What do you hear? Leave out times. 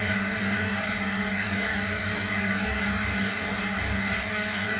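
A drone's motors and propellers running with a steady whine, heard from on board, over a low rush of wind on the microphone.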